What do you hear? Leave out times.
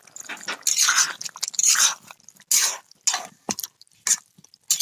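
Metal spatula stirring raw chicken pieces into hot masala in a metal karai.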